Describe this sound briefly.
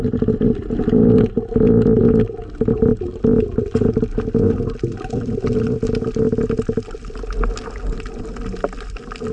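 Muffled underwater sound from a camera below the sea surface: a rumbling, gurgling water noise under a steady drone, with many short clicks scattered throughout.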